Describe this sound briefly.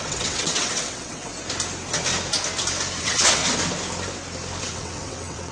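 JCB backhoe loader's diesel engine running under a steady hum while its bucket tears down a steel-pipe frame, with repeated clanks and crashes of metal.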